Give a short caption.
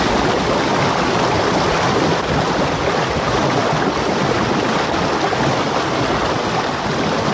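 Muddy water rushing through the breach in a beaver dam as the pond behind it drains, a steady turbulent rush with no let-up.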